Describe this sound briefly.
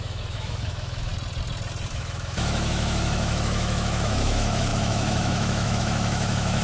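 John Deere 5310 tractor's three-cylinder diesel engine running under load, straining with its rear wheels dug into soft sand.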